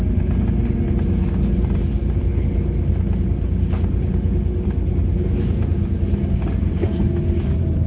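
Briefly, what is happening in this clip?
Steady low rumble of a train running at speed, heard from inside the carriage, as it passes alongside a freight train.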